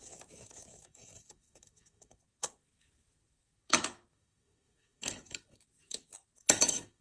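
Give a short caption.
A felt-tip pen drawn round and round in a plastic Spirograph gear inside a ring template on paper: a steady scratchy rubbing of pen tip, paper and meshing plastic teeth. It breaks off for a few sharp clacks as the pen is changed.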